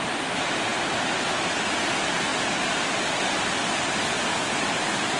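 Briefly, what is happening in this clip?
Steady rushing of ocean surf.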